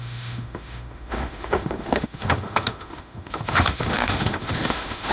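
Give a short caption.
Paper rustling and crinkling as a bundle of papers and other things are taken out and handled, with scattered knocks and bumps.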